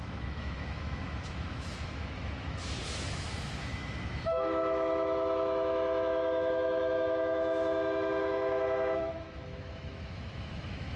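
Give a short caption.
Amtrak GE Genesis diesel locomotive sounding its horn for the grade crossing.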